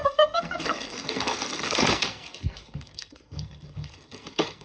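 A spaniel rummaging in a plastic shopping bag of groceries: crinkling and rustling of the bag, loudest about two seconds in, with a few light knocks of the packaging afterwards.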